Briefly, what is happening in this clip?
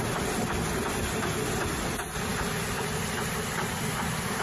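Steam rotary snow plough R12 working through deep snow: fast, even steam exhaust beats with a steady steam hiss.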